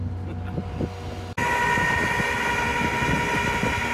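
Rollback tow truck running with a low steady hum. About one and a half seconds in, the sound changes abruptly to its hydraulic winch whining steadily at a high pitch while it pulls a disabled car up the tilted bed.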